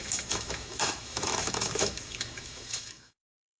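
Light clicks and rubbing of a clamp and an intake tube being worked free by gloved hands, the sharpest click about a second in. The sound cuts to dead silence just after three seconds in.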